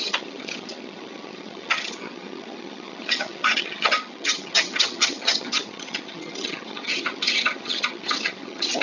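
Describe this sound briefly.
Wrench clicking and clinking on a minibike's engine mount bolts as they are tightened.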